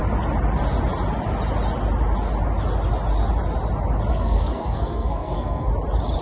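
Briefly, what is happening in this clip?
Outdoor ambience of a few small birds chirping now and then, over a steady low background rumble.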